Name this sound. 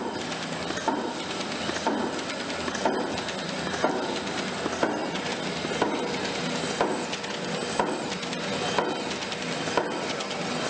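printing machine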